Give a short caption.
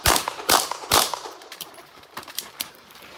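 Rapid handgun fire from an IPSC Production-division pistol.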